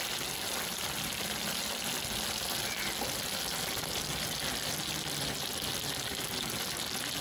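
Cream sauce simmering steadily in a pan, a soft bubbling hiss, with a couple of faint clicks.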